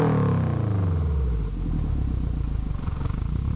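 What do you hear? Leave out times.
Exhaust of a 2006 Subaru Impreza WRX STi's turbocharged flat-four, running through an Invidia downpipe and Greddy EVO2 exhaust and heard right at the tailpipe while driving. The revs climb and drop over and over.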